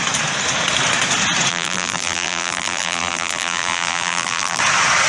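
Miniature railway train rolling past close by: a steady rushing noise from the wheels running on the track.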